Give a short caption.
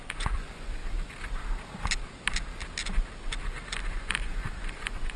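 Mountain bike ridden over rough trail ground, its frame and chain rattling, with dense, irregular clicks and knocks over a steady low rumble.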